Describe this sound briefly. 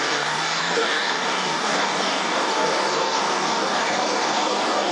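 1/16 Heng Long T-90 RC tank's sound unit playing a recorded tank engine running steadily through its small speaker.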